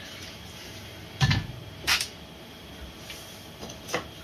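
A few short knocks and clicks of handling, the loudest about a second in, with quiet room tone between them.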